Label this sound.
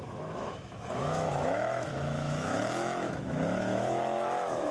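race car engine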